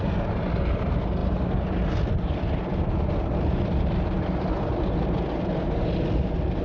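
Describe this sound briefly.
Diesel locomotive working under load as it approaches hauling oil tank wagons, its engine note steady with deep rumble.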